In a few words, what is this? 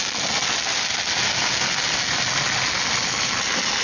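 frying batter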